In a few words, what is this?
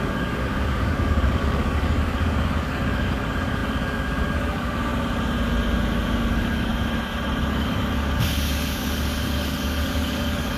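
engine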